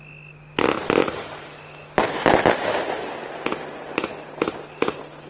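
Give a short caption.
A 144-shot, 20 mm compound fireworks cake (Lesli Ivy) firing.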